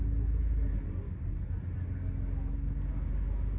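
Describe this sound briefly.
Double-decker bus engine heard from inside the upper deck.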